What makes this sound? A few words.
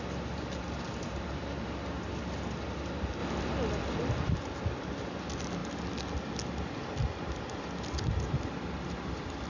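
candy wrapper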